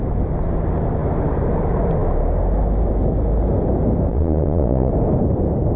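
Steady low rumble of road and wind noise from a car being driven, growing heavier at the bottom for a couple of seconds around the middle.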